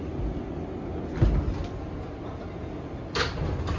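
R188 subway car's sliding doors working at a station stop: a heavy thump about one and a half seconds in and a short, sharp burst near the end, over the car's steady low rumble.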